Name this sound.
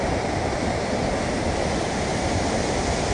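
waterfall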